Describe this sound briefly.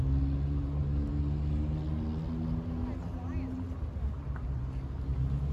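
Wind rumbling on the microphone from a moving bicycle.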